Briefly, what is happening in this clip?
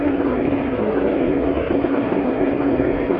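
Car engine idling steadily, with no revving.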